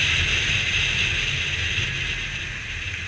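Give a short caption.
Motorcycle engine running at low speed.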